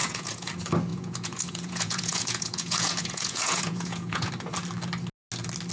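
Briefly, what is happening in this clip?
Foil wrappers of Panini Prizm hobby packs being torn open and crinkled by hand, in irregular crackles, over a faint steady hum.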